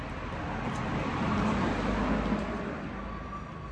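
A road vehicle passing by: its engine and road noise rise to a peak about halfway through, then fade away.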